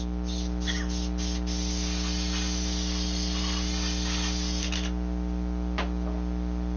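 Aerosol can of spray adhesive hissing in a run of short bursts, then one long spray of about three seconds, over a steady mains hum. A single light click follows.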